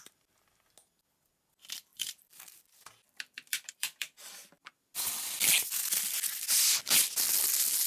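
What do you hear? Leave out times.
Kitchen food-prep handling sounds.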